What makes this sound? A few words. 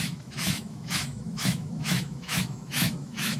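paper towel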